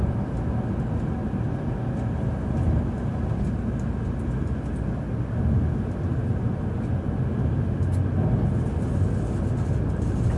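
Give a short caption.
Steady running noise of an N700 series Shinkansen heard inside the passenger cabin: a continuous low rumble from the wheels and running gear.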